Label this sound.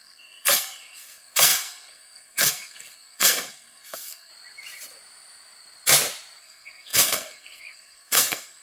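tool strikes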